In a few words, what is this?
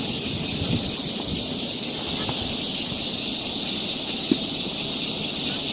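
insects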